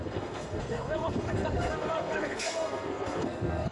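Strong lodos storm wind blowing over the microphone and shaking market-stall awnings, a steady noisy rush without a break.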